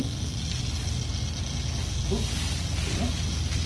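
Steady low rumble with a faint hiss over it: the simulated MIG-welding sizzle from a Lincoln Electric welding simulator's speakers as the torch is held to the practice plate.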